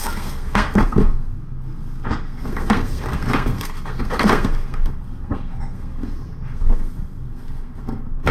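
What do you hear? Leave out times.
Upper Deck hockey card packs being torn open by hand: the wrappers tear and crinkle in irregular short bursts, with cards shuffled and set down in between.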